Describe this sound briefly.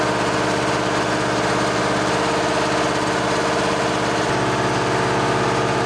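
MHU-83 munitions lift truck's engine idling steadily.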